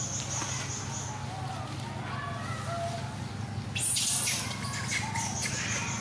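Outdoor ambience in leafy undergrowth: a steady high-pitched buzz that comes twice, each time for about a second and a half, with faint chirps between. About four seconds in there is a brief rustle, the loudest moment, as the macaques shift among the leaves.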